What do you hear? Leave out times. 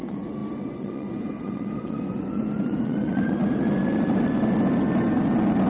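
Airbus A321 jet engines spooling up to takeoff thrust.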